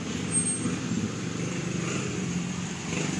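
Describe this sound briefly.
Steady low rumble of road traffic.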